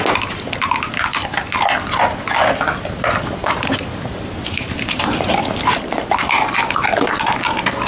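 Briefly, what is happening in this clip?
A beagle crunching and chewing a hard dog biscuit.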